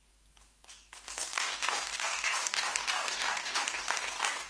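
Audience applauding, a dense patter of many hands clapping that starts about half a second in after a brief hush.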